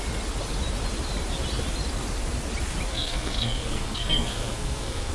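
Outdoor lakeside ambience: a steady low rumble, with small birds giving several short, high chirps from about two to four and a half seconds in.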